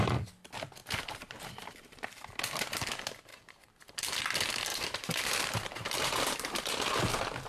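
Plastic kit parts bag crinkling and crackling as it is opened and the parts inside are handled, with a loud thump just after the start.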